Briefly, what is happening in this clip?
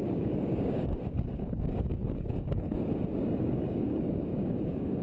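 Wind rushing and buffeting over a GoPro's microphone in paragliding flight: a steady low rush with a few brief dips.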